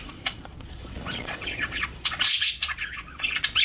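Pet budgerigar singing: a fast, chattering warble of high chirps, loudest in a burst a little past halfway and again near the end.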